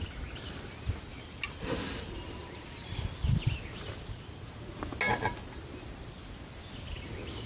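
Steady high chirring of crickets, with a few light clicks and clacks from chopped bacon being scraped out of a plastic container with a plastic spatula. The sharpest clack comes about five seconds in.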